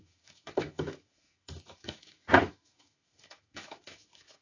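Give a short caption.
Tarot cards being handled on a table: a series of short rustles and snaps of the card stock.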